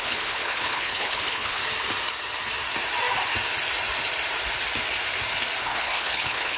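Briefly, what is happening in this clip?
Chicken pieces frying in an aluminium pot, a steady sizzle, with a metal spoon scraping and clicking against the pot now and then as they are stirred.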